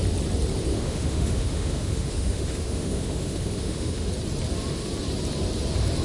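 Wind buffeting the microphone, a steady low rumble with a fainter hiss above it.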